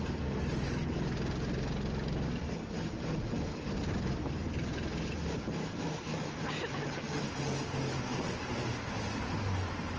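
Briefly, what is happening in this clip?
Small go-kart engine powering a homemade hamburger-shaped car as it rolls slowly.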